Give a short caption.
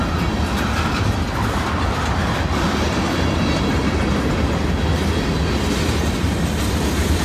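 Freight train cars (gondolas, tank cars, hoppers and boxcars) rolling past on steel wheels. The rail noise makes a loud, steady rumble.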